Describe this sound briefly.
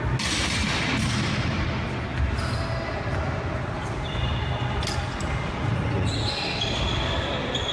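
Busy gym background: low repeated thuds and distant voices.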